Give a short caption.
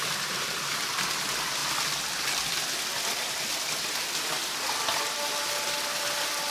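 Artificial waterfall: a curtain of water falling down a faux-rock wall into a stone-edged pool, a steady rush of splashing water.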